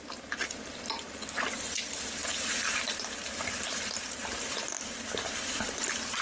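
Drinking from a large foam cup tipped up to the mouth: liquid sloshing in the cup, with scattered small clicks.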